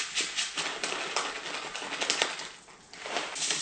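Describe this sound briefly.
Dry muesli ingredients (oat flakes, seeds and nuts) shaken from packets into a porcelain bowl, with the plastic packets crinkling. It comes in three spells of rustling and pattering with short breaks between them.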